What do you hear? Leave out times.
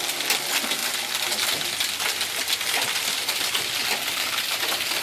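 Heavy rain and hail: a steady downpour with many sharp, irregular clicks and knocks of hailstones striking hard surfaces.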